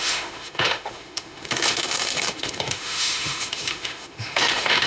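Tarot cards being handled and laid out: a papery rustle about one and a half seconds in, with two sharp clicks, one about half a second in and one near the end.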